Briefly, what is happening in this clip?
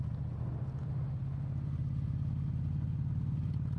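Motorcycle engine running steadily at an even speed, heard from on the bike while riding.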